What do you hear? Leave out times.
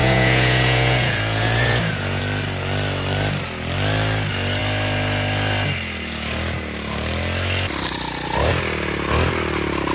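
An engine running, its speed rising and falling again and again.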